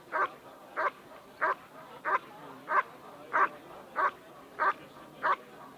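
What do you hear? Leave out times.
German Shepherd dog barking steadily at a protection helper who holds a bite sleeve, guarding him in hold-and-bark.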